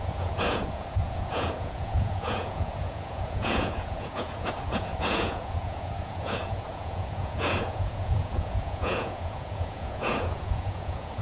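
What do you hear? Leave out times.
A sleeping golden retriever breathing softly.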